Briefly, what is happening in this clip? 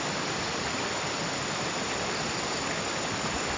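Shallow stream running over rocks.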